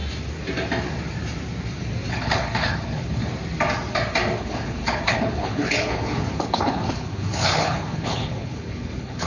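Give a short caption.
Repeated metal clinks and knocks as steel feed-support rods and bolts are fitted onto a 4-foot satellite dish, over a steady low hum.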